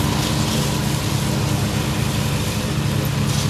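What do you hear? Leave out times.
Engine of a Can-Am side-by-side converted into a tracked mower, running at a steady pitch while it cuts tall pasture grass.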